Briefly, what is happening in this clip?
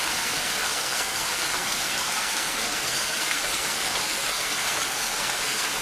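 Shallow water spilling over a low ledge in a thin cascade, a steady even splashing rush.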